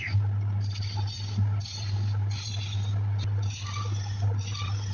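Small wood lathe running with a steady low hum while a hand-held gouge cuts the spinning wooden goblet blank, the scraping cutting noise coming and going in repeated strokes as shavings come off.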